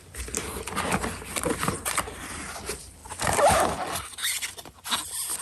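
Nitrile-gloved hands lifting a cellophane-wrapped cardboard box out of a fabric-lined case and handling it: soft rustling, scraping and crinkling in irregular bursts, loudest a little past halfway.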